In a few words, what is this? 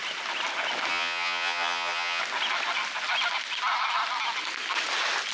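bird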